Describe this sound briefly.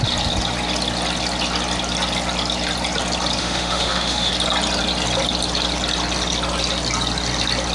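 Aquarium filter and aeration running: a steady trickle and bubble of water, with a low mechanical hum underneath.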